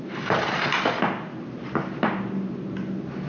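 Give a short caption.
Kitchen utensils and dishes being handled at a counter: a string of about seven sharp knocks and clinks.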